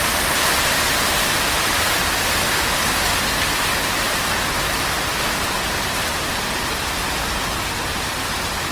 Full sound cycle of fountain @ Dabrowskiego square in Łódź
Łódź, Poland, 17 September 2014, 13:51